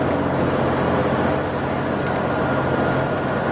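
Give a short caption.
Inside the cabin of an HC85 hybrid diesel train at speed: a steady running rumble with a low, even hum, a faint high whine and a couple of light ticks.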